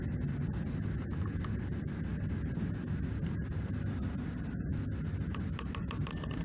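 Steady low rumble and hiss of background noise, with a quick run of about five short clicks about five and a half seconds in.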